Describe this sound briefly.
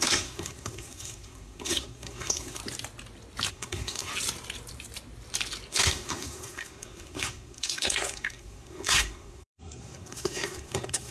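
Hands pressing and squishing a glossy slime, giving scattered sharp pops and clicks.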